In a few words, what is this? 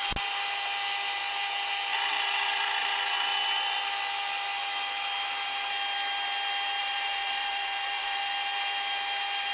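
lathe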